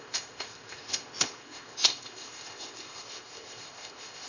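Oiled hands rubbing and working a soft ball of homemade air-dry clay, mostly soft and faint, with a few short sharp clicks in the first two seconds.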